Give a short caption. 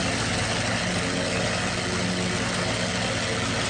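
New Idea 705 Uni System with its Uni Chopper forage harvester running steadily under load while cutting and chopping standing corn and blowing the silage into a forage wagon: a steady engine hum under the dense mechanical rush and clatter of the chopper.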